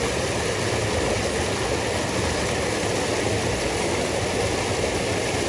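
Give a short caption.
Rushing river water pouring over a rock ledge into a churning pool, a steady, even rush.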